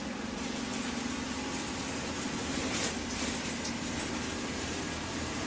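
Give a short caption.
MSRTC bus heard from inside the cabin while driving, its diesel engine running with a steady hum over road and body noise.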